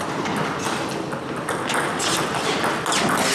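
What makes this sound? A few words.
table tennis ball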